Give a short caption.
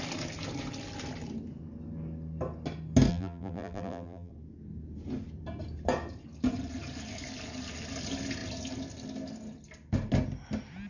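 Bean cooking water poured out of a pot through a plastic strainer into a stainless-steel sink, splashing in two long pours. Between the pours come a few sharp knocks.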